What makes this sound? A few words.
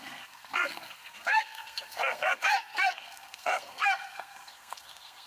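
dog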